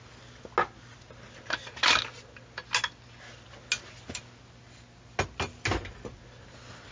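Light scattered clicks and taps of a brass shotgun case and small parts being handled and set down on a wooden workbench, about ten of them, the strongest about two seconds in.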